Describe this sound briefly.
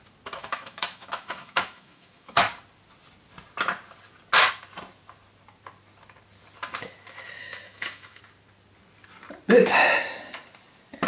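Scattered plastic clicks and knocks from a Peugeot Boxer instrument cluster's circuit board and plastic housing being handled and pressed together by hand.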